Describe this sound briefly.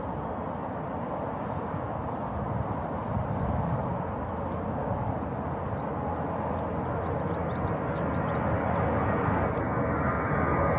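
Airbus A340-300 jet engines at takeoff thrust.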